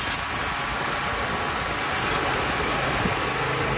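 Engine of a 5 kVA portable petrol generator running steadily at constant speed.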